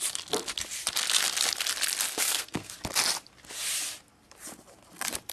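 Plastic wrapping crinkling and tearing as it is pulled off a trading-card box, with a few sharp knocks along the way.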